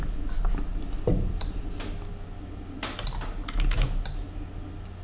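Computer keyboard keystrokes and clicks, coming irregularly a few at a time, over a low steady hum.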